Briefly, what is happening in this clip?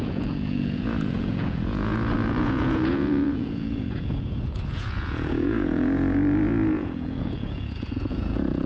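Motocross bike engine revving up hard and dropping back in about four surges as the rider accelerates down the straights and shuts off for the corners.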